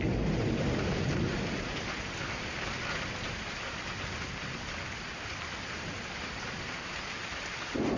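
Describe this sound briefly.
Steady rain falling, with low rolls of thunder rumbling several times.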